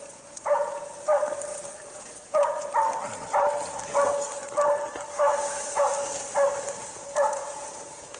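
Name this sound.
dog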